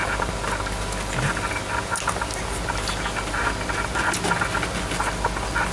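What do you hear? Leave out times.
Newborn Siberian husky puppies nursing at their mother: faint, irregular suckling clicks and tiny squeaks.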